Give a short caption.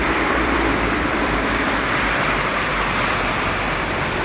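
Steady rushing of the Bruche river running high and fast past a sandstone bridge pier, with a low rumble of road traffic underneath.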